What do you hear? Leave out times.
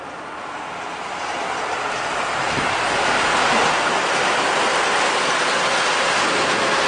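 Double-decker bus passing along a concrete guided busway.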